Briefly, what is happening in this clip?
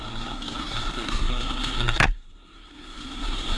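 Off-road dirt bike engine running over a rough trail.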